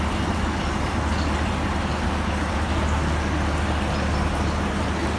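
Steady rush of water flowing in a fish-hatchery tank, with a low steady hum beneath it.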